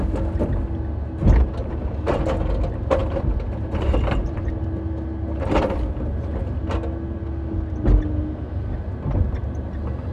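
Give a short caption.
Scania timber truck's engine and hydraulic crane running steadily, with a humming whine that dips slightly in pitch now and then.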